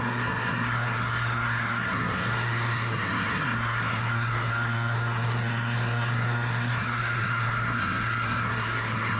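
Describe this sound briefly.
Toyota GR86's FA24 flat-four heard right at the tailpipe through a GR Performance dual exhaust while cruising on the highway.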